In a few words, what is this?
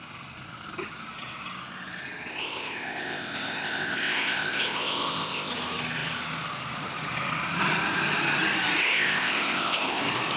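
tractor engine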